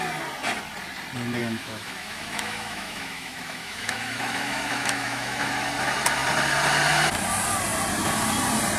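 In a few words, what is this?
vehicle engine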